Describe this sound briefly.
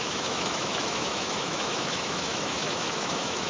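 Steady rain falling on trees, foliage and ground: an even, unbroken hiss that holds the same level throughout.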